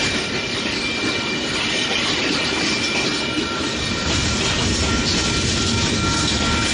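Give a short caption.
Freight train cars, covered hoppers and tank cars, rolling past at a grade crossing.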